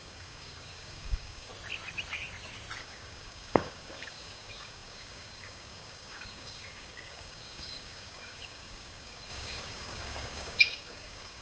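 A few faint, short cheeps from young layer chickens over a steady low background hiss, with a sharp click about three and a half seconds in.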